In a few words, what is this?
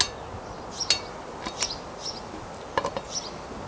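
torque wrench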